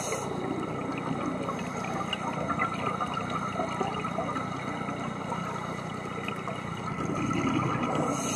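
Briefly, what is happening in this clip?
Scuba diving underwater: a steady watery rush of noise.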